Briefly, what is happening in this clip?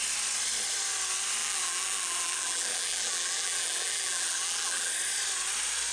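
8-inch orbital sander with 40-grit paper running steadily against cured short-strand fibreglass body filler, a wavering whine over the grinding hiss of the paper.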